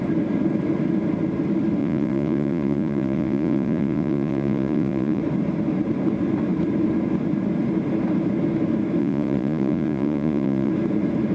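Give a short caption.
Jet airliner cabin noise during the climb after takeoff: a steady low drone of engines and airflow heard from inside the cabin, with faint steady whining tones above it.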